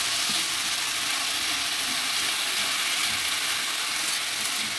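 Finely chopped potatoes sizzling steadily in hot oil in a frying pan, stirred and turned with a spatula.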